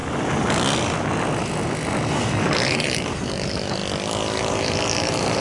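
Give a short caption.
Motorcycle engine running at road speed, around 100 km/h, heard from the rider's seat under heavy wind rush over the microphone. The engine note rises and falls with the throttle.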